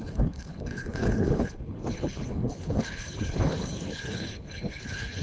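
Fishing reel whirring under load from a big jack crevalle on the line, in short stretches at first, then steadily from about two and a half seconds in, cutting off abruptly near the end. Dull low knocks underneath.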